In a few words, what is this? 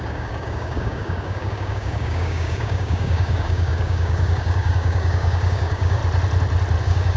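motorcycle engine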